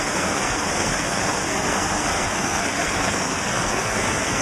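Mountain stream rushing and splashing over rocks in small cascades, a steady, unbroken water noise.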